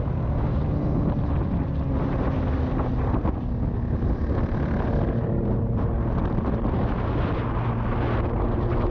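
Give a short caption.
A motorcycle engine running at cruising speed. Its note drifts up and down as the speed changes, under steady wind rush on the camera microphone.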